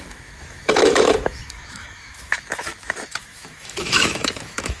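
Plastic toys being handled over a pit of hollow plastic balls: a short loud plastic clatter about a second in, scattered light clicks, and a brief rustle of the balls being jostled near the end.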